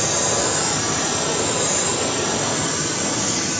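Propane weed-burner torch with a long wand hissing steadily as air is drawn in at the burner head; the hiss stops just before the end.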